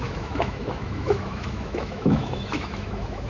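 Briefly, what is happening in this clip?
Tour boat moving slowly along a canal: water lapping and splashing at the hull, with scattered light knocks over a low steady hum.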